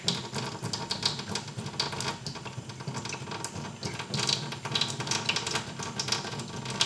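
Thin stream of tap water running into a stainless steel sink, with a cat lapping at the stream: a quick, irregular run of small wet clicks over the steady splash of water.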